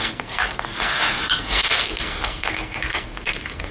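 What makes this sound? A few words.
pet brush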